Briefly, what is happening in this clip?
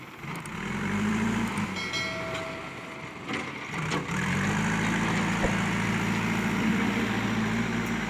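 JCB backhoe loader's diesel engine running under load, its note rising and falling as the machine drives and scoops gravel.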